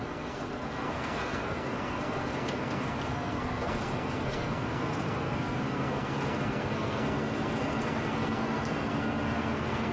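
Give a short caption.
Front-engined Hino AK bus on the move: a steady diesel engine drone over road noise.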